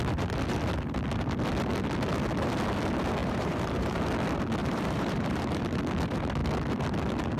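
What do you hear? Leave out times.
Cruiser motorcycle at steady highway speed: the engine's steady drone buried in loud wind noise rushing over the microphone.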